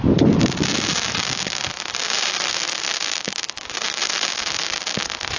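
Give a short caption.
Zeus Fireworks Thor's Ti Crackle, a 19-shot titanium crackle cake, firing: a continuous dense crackling throughout, with a few low thumps.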